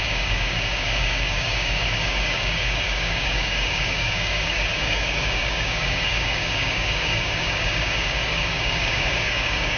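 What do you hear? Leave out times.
Towbarless pushback tug's engine running steadily under load as it pushes back an Airbus A320, heard from the tug's cab: a low rumble with a steady high jet-like hiss and whine over it.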